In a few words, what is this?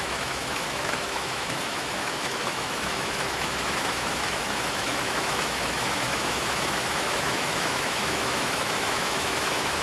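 rain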